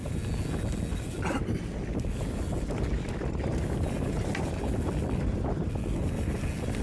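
Wind buffeting the microphone over a steady rumble of a Commencal META TR29 mountain bike's tyres rolling on a dry dirt trail, with a few brief clatters from the bike over bumps.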